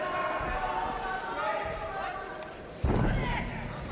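Spectators and corners shouting, then about three seconds in a loud thud as a fighter's body is slammed down onto the ring canvas in a takedown.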